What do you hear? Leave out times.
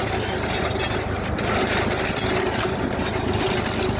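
Deutz-Fahr tractor's diesel engine running steadily under load as it pulls a disc plough through hard soil, with frequent knocks and scraping from the discs cutting and turning dry clods.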